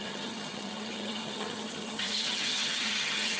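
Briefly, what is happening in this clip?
Chicken livers sizzling as they fry in hot oil in a stainless steel skillet.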